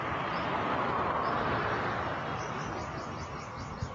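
A car passing on the road, its rushing noise swelling about a second in and then fading away. In the second half a bird chirps in a quick series of high notes, about five a second.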